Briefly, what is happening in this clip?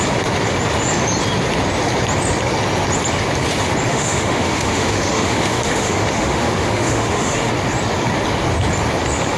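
Steady outdoor ambience.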